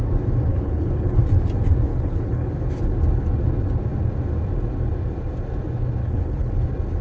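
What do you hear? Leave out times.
A car being driven.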